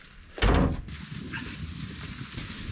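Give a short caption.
Car keys jangling and clicking at the back of a car.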